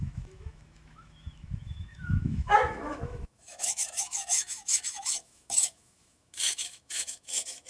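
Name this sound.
knife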